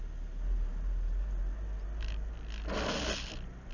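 Inside a car driving on a wet road: a steady low rumble from the engine and tyres, with one short swishing scrape about three seconds in.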